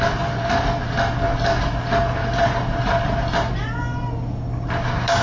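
A kitten meows once, a short call rising and falling in pitch, about three and a half seconds in. Light taps and knocks from kittens playing run through, over a steady hum.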